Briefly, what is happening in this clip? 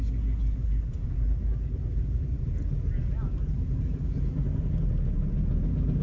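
A car's engine running steadily at a crawl, heard from inside the cabin as a low drone.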